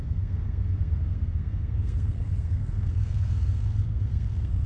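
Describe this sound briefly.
Steady low rumble of wind buffeting the microphone.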